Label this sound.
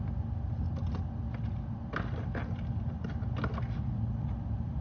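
hand tools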